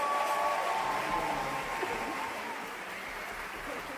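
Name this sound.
audience applause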